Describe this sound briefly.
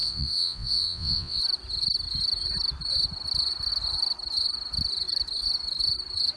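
Crickets chirping in a steady chorus.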